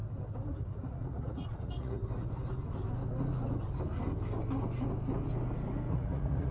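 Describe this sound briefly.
Yamaha R3 sport motorcycle's engine running steadily while it is ridden at low speed on a rough road, with wind and road noise on the rider's camera mic.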